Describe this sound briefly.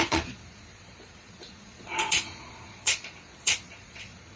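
Handling noise.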